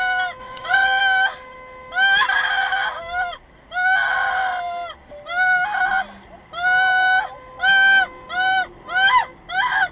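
Car horn sounded over and over in urgent blasts, some held for about a second and others short and quick, coming faster near the end. It is the horn of a Chevrolet Spark that is speeding out of control in what is reported as sudden unintended acceleration, and it warns those ahead.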